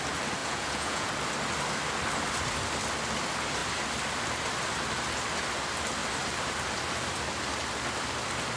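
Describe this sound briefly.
Steady rain falling: an even hiss with scattered drop ticks.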